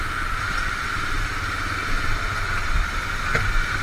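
ATV engine running at low revs down a bumpy dirt trail, under a steady hiss, with a single knock from the ride about three and a half seconds in.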